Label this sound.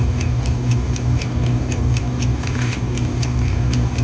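watch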